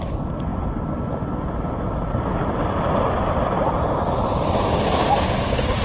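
Wind rumbling on the microphone over the wash of surf, with a hiss that grows and spreads higher from about two seconds in as a wave comes in.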